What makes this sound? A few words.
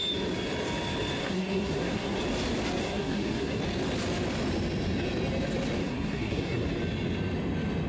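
freight train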